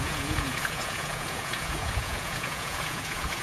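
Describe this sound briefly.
Water sloshing and trickling as hands move about in waist-deep lake water inside a floating hoop net.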